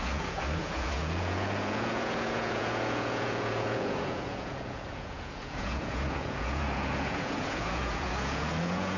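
Off-road truck's diesel engine revving hard under load, its pitch climbing for a couple of seconds, easing off about four seconds in, then pulling again.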